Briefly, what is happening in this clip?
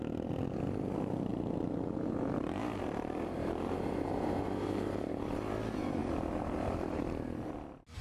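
Suzuki DR650 supermoto's single-cylinder engine running steadily under way.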